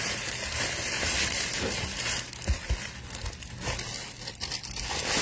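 Clear plastic packaging sleeve crinkling and rustling as a canvas print is pulled out of it, with a couple of low knocks about two and a half seconds in as the canvas is handled.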